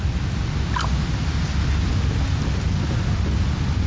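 Steady natural background noise of a mangrove swamp, a low rumble under an even hiss, with one short sharp click about a second in.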